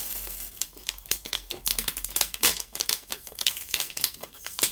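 Crinkling and crackling of small plastic chip pouches being pulled open and handled by two people, a dense run of quick sharp crackles that quietens near the end.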